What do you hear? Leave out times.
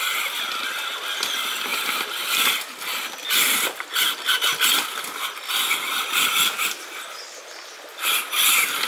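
Traxxas Summit radio-controlled truck with a Mamba Monster 2 brushless motor, its motor and geared drivetrain whining in uneven bursts as the throttle is worked over gravel and river rocks. Sharp knocks and scrapes of stones under the tyres come in between.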